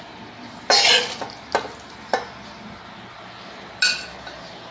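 Metal spoon clinking and scraping against a non-stick pan as stir fry is scooped out for serving: a short cluster of knocks about a second in, two single clinks after it, and a sharp ringing clink about four seconds in.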